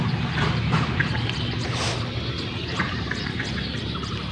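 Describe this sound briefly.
Small birds chirping over a steady low hum.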